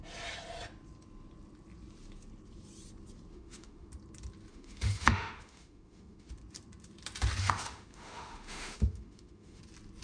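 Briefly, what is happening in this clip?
Kitchen knife slicing a red onion on a wooden cutting board, each cut ending in a knock of the blade on the wood.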